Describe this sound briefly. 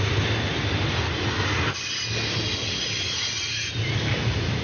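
Double-stack container train's well cars rolling past, their steel wheels squealing in several thin, high tones over a steady low rumble.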